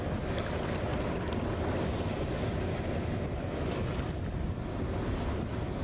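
Steady low rumble of M3 amphibious bridging vehicles driving through the river, mixed with wind buffeting the microphone and water washing.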